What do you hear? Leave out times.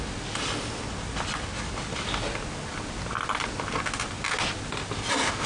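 Fingers pressing and rubbing a plastic micro servo and its lead into a slot in an EPO foam wing: irregular short rubbing and scraping noises with a few small clicks.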